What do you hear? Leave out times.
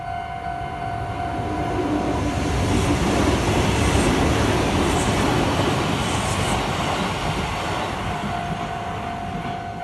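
Japanese level-crossing warning bell ringing with a steady tone, drowned out mid-way as a Kintetsu electric train passes through the crossing.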